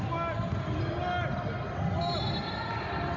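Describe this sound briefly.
Basketball game on a hardwood gym floor: sneakers squeak in short chirps again and again, and a ball bounces a few times, with voices echoing in the hall.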